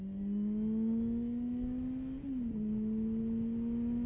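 Yamaha FZ6 inline-four with a baffle-free Scorpion exhaust, pulling under acceleration. Its pitch climbs steadily, drops at an upshift about two and a half seconds in, then climbs again.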